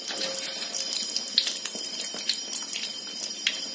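Cassava patties deep-frying in hot oil in a wok: a steady sizzle with frequent sharp crackles and pops.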